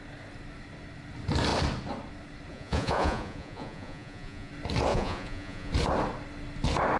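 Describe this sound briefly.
Chef's knife slicing through fresh asparagus spears into rounds and striking a wooden cutting board.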